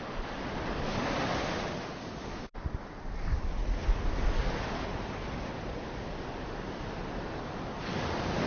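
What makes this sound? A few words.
ocean waves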